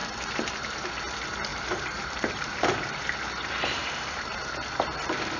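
Wooden spoon stirring thick tomato-and-pepper menemen in a stainless steel frying pan as a beaten egg is mixed through. The sauce sizzles steadily over the heat, and the spoon knocks lightly against the pan now and then.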